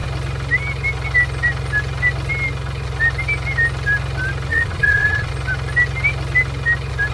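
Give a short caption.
Steady low truck-engine rumble, as of a truck idling or driving slowly.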